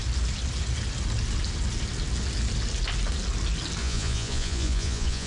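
Flour-battered butterfish fillets deep-frying in a pan of hot oil, a steady sizzle with a low rumble underneath.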